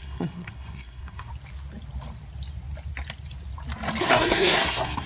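Hands sloshing and squelching through shallow muddy water and mud, with scattered small clicks, and a louder splash about three and a half seconds in.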